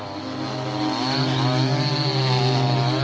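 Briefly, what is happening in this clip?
Two-stroke chainsaw running by a fallen tree trunk, its engine speed wavering up and down.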